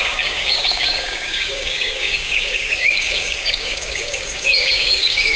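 Wild birds calling and singing: a dense mix of short chirps, whistles and trills, with a quick run of five high notes about four and a half seconds in and a rapid trill just before the end.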